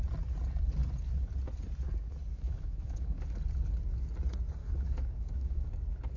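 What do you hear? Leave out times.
Jeep Wrangler driving along a sandy dirt trail, heard from inside the cabin: a steady low engine and tyre rumble with frequent light knocks and rattles from the bumpy track.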